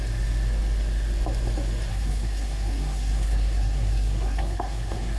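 Apple fritters sizzling steadily as they fry in hot vegetable oil in a pan, with a few faint taps of a wooden spatula and fork as they are turned. A steady low hum runs underneath.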